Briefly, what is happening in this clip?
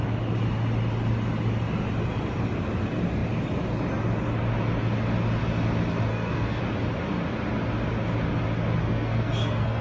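New York City subway E train running through an underground tunnel and station, heard from inside the car.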